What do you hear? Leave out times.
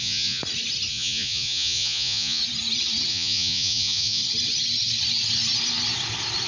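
A large flock of lesser whistling ducks on a lake, making a dense, unbroken chorus of high whistling calls. A faint low hum runs underneath.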